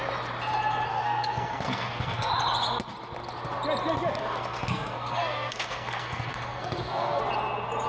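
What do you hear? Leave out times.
Indoor volleyball hall ambience: irregular thuds of balls being struck and hitting the floor, short sneaker squeaks on the court and indistinct players' voices, over a steady low hum.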